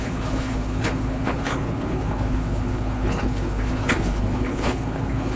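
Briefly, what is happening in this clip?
Hitachi long-reach excavator's diesel engine running steadily while the boom and bucket work, its pitch dipping slightly now and then under hydraulic load, with scattered short knocks from the machine.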